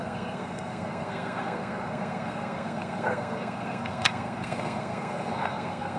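Distant 2TE10M diesel locomotive's two-stroke opposed-piston diesel engines running steadily under load, a low drone as it pulls a freight train away. A single sharp click sounds about four seconds in.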